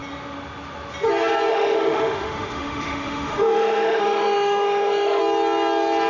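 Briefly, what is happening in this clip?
A CSX GE AC44CW diesel locomotive's multi-note air horn sounds for a grade crossing in three long blasts.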